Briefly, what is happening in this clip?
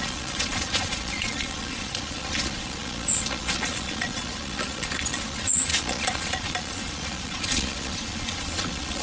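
Scattered sharp taps and clicks of a blue jay pecking at seeds in a terracotta saucer, with light rustling in dry leaves.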